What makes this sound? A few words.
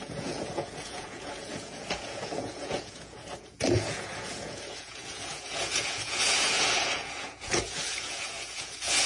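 soap paste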